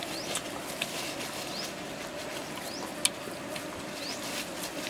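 A puppy chewing and gnawing at a grilled fish, with wet smacking and about four sharp crunches. Short rising chirps repeat faintly in the background.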